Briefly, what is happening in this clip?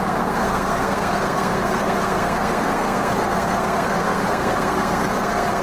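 Zetor 7245 tractor's diesel engine idling steadily.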